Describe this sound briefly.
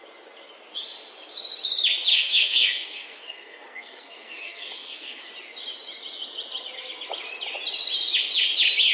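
Birds singing.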